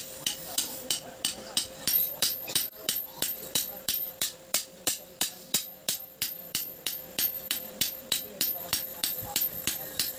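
Hand hammer striking a red-hot spring-steel cleaver blade on an anvil: a steady rhythm of sharp metallic blows, about three to four a second.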